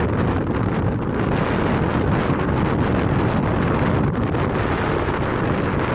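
Wind buffeting the microphone on a moving boat, a steady, dense rumbling noise that flutters without a break.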